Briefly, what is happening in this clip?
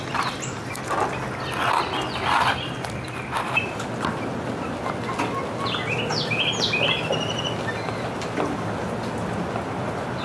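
Animal chirping calls.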